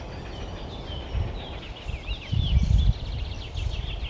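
A small songbird singing: a quick run of high chirping notes that starts about a second in, over faint outdoor background. A brief low rumble comes near the middle.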